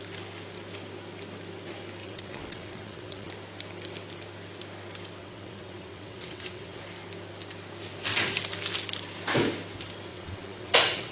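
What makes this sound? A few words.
piping bag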